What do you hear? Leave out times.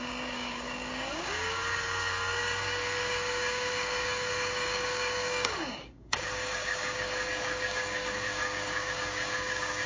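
DC gear motor driving a 3D-printed worm-gear jack screw, running with a steady whine.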